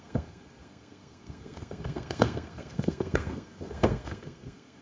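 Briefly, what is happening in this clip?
Handling of a paper gift bag and cardboard gift boxes: irregular rustling and scraping, with several sharp knocks and thunks as the boxes are picked up and set down.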